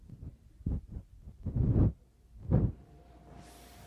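Irregular low thumps and rubbing rumbles of a microphone being handled, about seven of them, the loudest near the end. After that a faint steady hum-like tone comes in.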